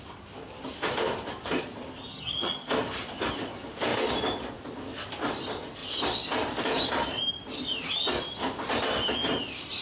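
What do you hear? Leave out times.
Irregular mechanical clunks and knocks as a 1991 Suzuki Vitara's carburetted petrol engine is turned over slowly by hand through a jacked-up rear wheel in gear. The ignition is off, so the engine draws in fuel-air mix without firing.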